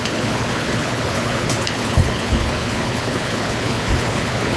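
Steady hiss of rain falling, with a couple of soft low thumps about one and a half and three and a half seconds in.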